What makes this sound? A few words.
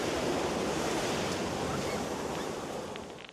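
ocean waves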